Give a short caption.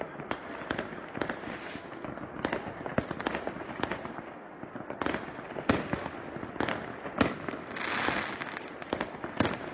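Fireworks going off continuously.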